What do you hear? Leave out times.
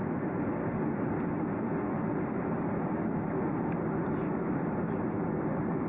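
Steady cabin noise inside a Boeing 757 on final approach with its flaps extended: a low, even roar of the engines and rushing air, heard through the fuselage.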